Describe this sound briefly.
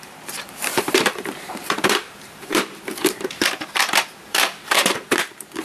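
Clear plastic VHS clamshell cases being handled, opened and snapped shut: irregular sharp plastic clicks and knocks throughout.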